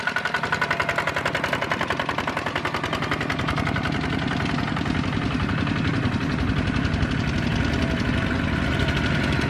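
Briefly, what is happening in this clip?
Single-cylinder diesel engine of a two-wheel walking tractor running under load while pulling a loaded trailer, with a fast, even chugging beat.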